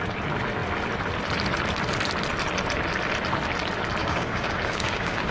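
Paella broth simmering in a wide pan, a steady bubbling with many small crackling pops.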